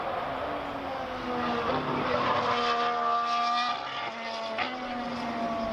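Lotus Formula 1 car's engine at high revs on track, its pitch climbing through the middle, shifting about four and a half seconds in, and dropping near the end as the car passes.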